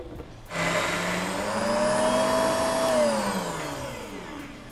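JTC blender motor blending a latte frappe mix: it starts about a second in, its whine rising in pitch as it spins up, runs steadily, then falls in pitch as it winds down near the end.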